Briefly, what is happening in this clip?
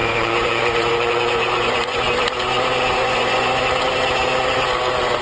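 Small moped engine running under way, its pitch rising as it speeds up and falling as it slows.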